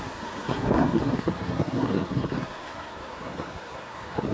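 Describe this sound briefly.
Wind buffeting the microphone, with irregular rustling and thumps from the handheld camera as it is carried.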